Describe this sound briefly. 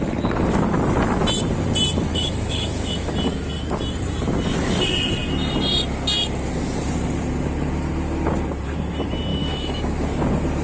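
Auto-rickshaw engine running steadily, with road noise from inside its open cabin while it drives through traffic.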